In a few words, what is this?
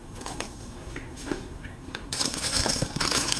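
food preparation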